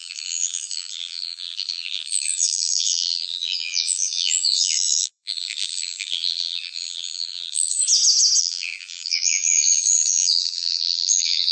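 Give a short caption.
A dense chorus of small birds chirping, twittering and trilling continuously, high-pitched and overlapping.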